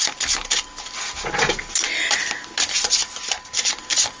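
Tarot deck being shuffled by hand: a run of quick, irregular soft card clicks and slaps as the cards are worked from one hand into the other.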